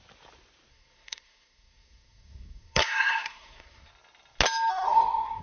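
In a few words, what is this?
revolver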